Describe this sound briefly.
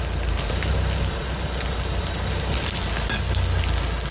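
Car tyre rolling slowly over a ball covered in candy-coated chocolates, over a low engine rumble.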